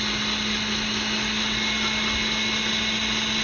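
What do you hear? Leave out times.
Stand mixer with a wire balloon whisk beating eggs in a stainless-steel bowl.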